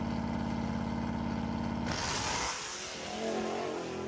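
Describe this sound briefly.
Drag-racing cars launching and accelerating hard down the strip, engines revving up through the gears in repeated rising sweeps.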